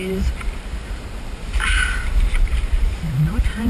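Choppy water sloshing around a kayak hull under a steady low rumble of wind on the microphone, with a short burst of noise about halfway through.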